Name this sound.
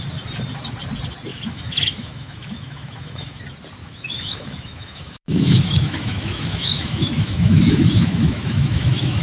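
water buffalo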